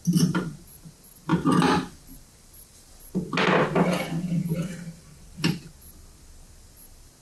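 Glass chimney and brass burner of an oil lantern being handled and set in place: a few light clinks and knocks of glass on metal, the loudest about two seconds in, then a longer clatter and one last tap.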